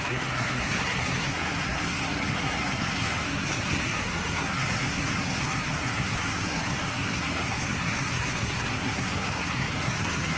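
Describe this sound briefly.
Farm tractor's engine running steadily at idle, heard from close by on the tractor itself.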